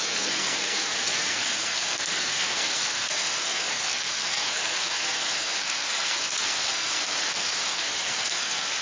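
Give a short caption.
Heavy rain pouring steadily in a severe thunderstorm, with scattered sharp drop ticks.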